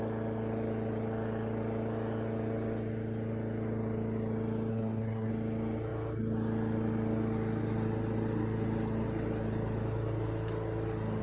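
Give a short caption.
Lawn mower engine running steadily at a constant speed while mowing, its note dipping briefly now and then.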